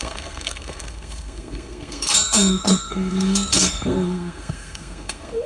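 A few sharp metallic clicks with a short bell-like ringing about two and a half seconds in, heard together with a low humming voice that breaks off a few times.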